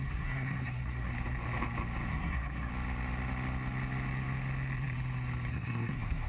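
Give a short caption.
Racing kart engine at speed on track, heard from on board. Its pitch climbs and sags as the kart speeds up and slows through the corners, with a few sudden jumps in pitch.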